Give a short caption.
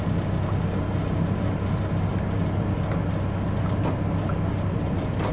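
A spoon stirring a thickening béchamel sauce in a pot, with scattered clicks and knocks against the pot, over a steady low hum.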